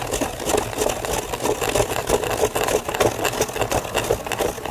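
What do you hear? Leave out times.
Plastic Spirograph gear wheel driven around the inside of its toothed ring by a pen, the teeth clicking in a rapid rattle together with the pen tip scratching on paper.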